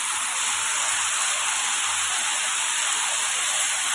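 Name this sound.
rain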